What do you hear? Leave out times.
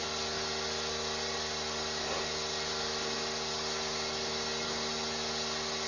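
Milking parlour machinery running with a steady hum and hiss.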